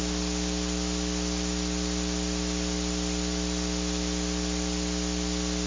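Low, steady electrical mains hum with a stack of evenly spaced overtones, unchanging throughout.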